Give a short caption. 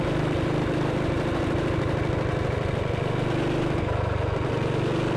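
Small gasoline engine of a motorized bicycle running as it rides.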